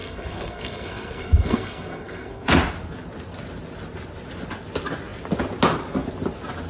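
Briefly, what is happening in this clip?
Cardboard shipping box being opened and unpacked by hand: scattered rustling, crinkling and light clicks of cardboard and packing.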